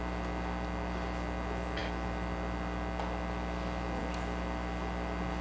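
Steady electrical mains hum in the audio feed, with a few faint clicks spread through it.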